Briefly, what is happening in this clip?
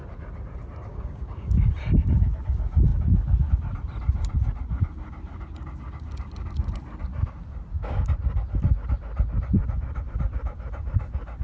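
A dog panting hard close to the microphone, steady quick breaths throughout, with uneven low rumbles on the microphone.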